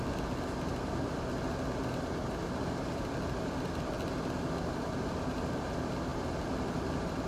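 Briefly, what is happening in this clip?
Car cruising at steady highway speed, heard from inside the cabin: an unbroken drone of engine, tyres and wind.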